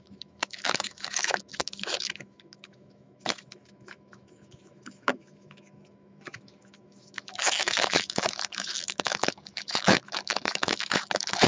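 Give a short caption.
Crinkling and crackling of a trading-card pack's wrapper as packs of hockey cards are opened and handled. It comes in two spells.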